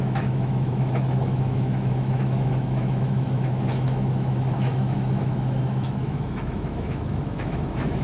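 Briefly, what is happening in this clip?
Hoover washer-dryer tumble-drying a load.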